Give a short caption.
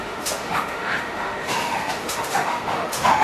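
A dog giving a series of short yips and whines as it plays with another dog.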